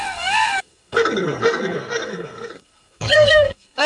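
Several short animal cries with wavering and sliding pitch, broken by abrupt silences.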